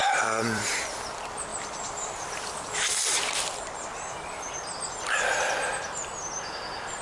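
A man's long sigh at the start, then small birds chirping and singing throughout, many short high calls overlapping. Two brief breathy rushes of noise come about two and a half and five seconds in.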